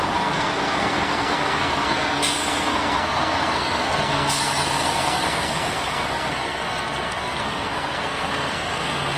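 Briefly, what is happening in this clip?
Mack semi tractor's diesel engine running steadily as the truck pulls away.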